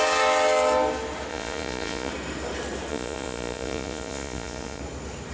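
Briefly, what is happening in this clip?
EMD SD40-2 diesel locomotive sounding its multi-tone air horn in a long, long, short, long pattern, the grade-crossing warning, over the low rumble of its 16-cylinder two-stroke diesel engine. After the horn, the train's freight cars roll past on the rails.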